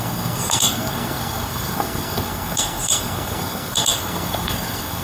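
Computer mouse buttons clicking, a few short sharp clicks: a pair about a second in, two near three seconds, a pair about four seconds in and a faint one just after.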